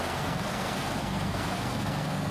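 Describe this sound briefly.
Powerboat engines running at speed, a steady low drone whose pitch shifts a little now and then, over a constant rush of water from the hulls and wakes. Wind buffets the microphone throughout.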